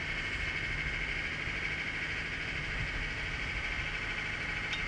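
A fishing boat's engine running steadily: a low drone with a constant high whine above it.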